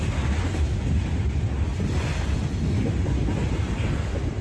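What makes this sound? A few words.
freight train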